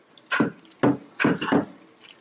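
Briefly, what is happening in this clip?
Metal forks shredding and mixing sauced pulled pork in a glass baking dish.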